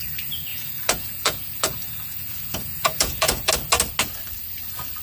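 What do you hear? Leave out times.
Irregular sharp knocks and clicks, some in quick runs of several.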